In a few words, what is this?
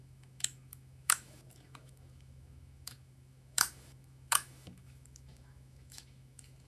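slime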